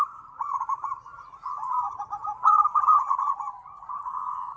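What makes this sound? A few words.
zebra dove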